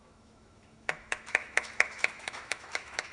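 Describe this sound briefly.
Hand clapping.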